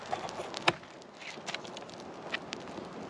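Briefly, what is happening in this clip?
Campfire of dry firewood crackling.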